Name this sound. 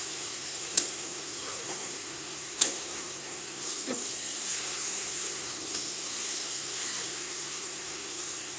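frying food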